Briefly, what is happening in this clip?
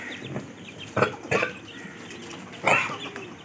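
Short farm-animal calls coming on and off, mixed with brief knocks and scuffs.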